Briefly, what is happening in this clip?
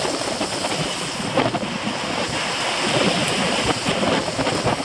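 Wind buffeting a moving microphone: a loud, gusty rumble with uneven bumps.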